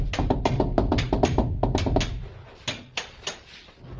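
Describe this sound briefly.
Rubber mallet tapping a ceramic wall tile to bed it into the adhesive.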